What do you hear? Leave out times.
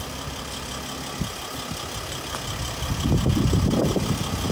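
Mercedes-Benz Sprinter 519 CDI diesel engine idling steadily.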